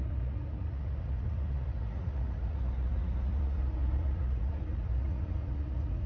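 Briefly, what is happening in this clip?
Kenworth semi truck's diesel engine running as the truck rolls slowly, heard from inside the cab as a steady low rumble with a faint engine tone that falls slowly in pitch a couple of times.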